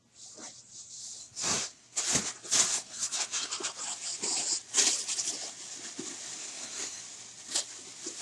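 Thin plastic shopping bag rustling and crinkling as it is handled, in a quick run of short crackles that thins out toward the end.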